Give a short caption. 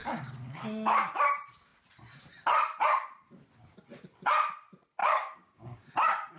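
West Highland Terriers play-barking in quick runs of short, sharp barks with brief pauses between the runs.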